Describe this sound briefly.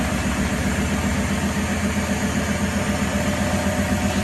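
Primus P6 commercial washer-extractor spinning its drum at speed: a steady motor hum with a fast, even rhythm from the rotating drum.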